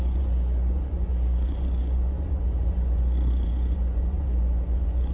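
Domestic cat purring steadily while being stroked, with a faint breathy hiss about every two seconds.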